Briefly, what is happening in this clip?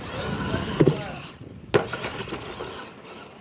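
Radio-controlled scale monster truck running on a dirt track: its motor whines, rising and falling as it speeds up and slides, with tyres scrabbling in loose dirt. Several sharp knocks are spread through it.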